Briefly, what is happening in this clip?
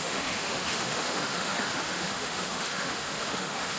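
Hailstorm: heavy hail and rain pouring down as a dense, steady hiss.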